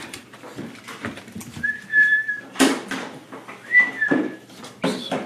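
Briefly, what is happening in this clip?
Small dog giving a few sharp yips.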